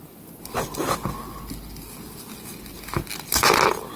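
Plastic action figure parts being handled and fitted together: faint clicks about a second in, then a short, louder crackle of clicks near the end as the detachable forearm is worked at the elbow joint.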